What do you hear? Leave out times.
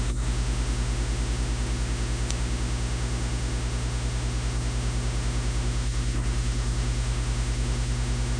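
Steady electrical hiss with a low, constant hum and its overtones, the noise floor of the recording.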